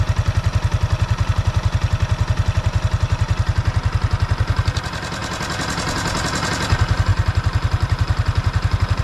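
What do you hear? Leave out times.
Yamaha Exciter 155 VVA's single-cylinder engine idling steadily, heard right at the engine case.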